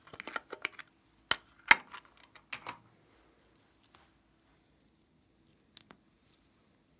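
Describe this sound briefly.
Small plastic cosmetic bottle and its cap being handled and opened. There is a flurry of light plastic clicks and rustles.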